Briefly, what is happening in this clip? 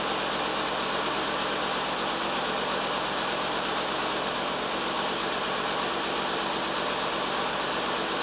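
1990 Cadillac Sedan DeVille's V8 engine idling steadily, heard in an echoing enclosed garage.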